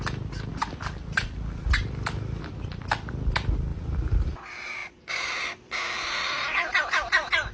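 A fledgling crow giving a fast run of raspy begging calls, about five a second, while being hand-fed. Before it, a run of sharp clicks over a low rumble.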